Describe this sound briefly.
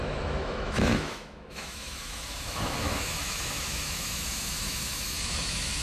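Oxy-fuel track cutting torch hissing steadily as its cutting jet burns through the steel edge of a loader bucket.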